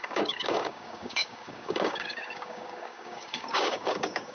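Irregular knocks, clanks and rattles with a few short squeaks from dirt bikes and gear being handled in the bed of a pickup truck.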